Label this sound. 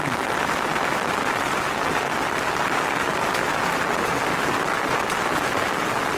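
rain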